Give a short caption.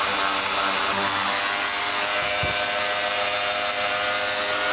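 Corded electric hand sander running steadily against a motorcycle fairing: a motor whine over the hiss of the abrasive pad grinding down Bondo body filler.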